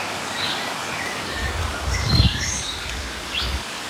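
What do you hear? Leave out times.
Tropical forest ambience.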